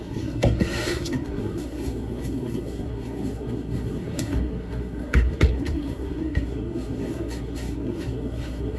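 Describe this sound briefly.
Hands pressing and patting pie dough on a floured wooden cutting board, with soft rustling and a few sharp taps, over a steady low hum.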